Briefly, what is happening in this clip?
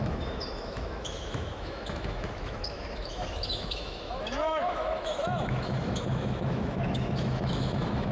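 Basketball dribbled on a hardwood court during live play, with voices calling out over the arena.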